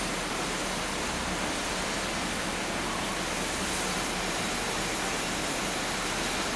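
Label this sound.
steam locomotive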